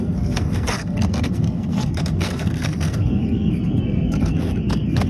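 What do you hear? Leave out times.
Supermarket ambience with a steady low rumble, and crackles and clicks of packaged groceries being picked up and dropped into a plastic shopping basket.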